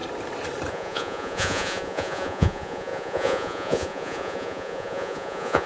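Handling noise as a benchtop oscilloscope is tilted up and shifted about on a work mat: faint rubbing and scraping with several small clicks and knocks, and a low thump about two seconds in.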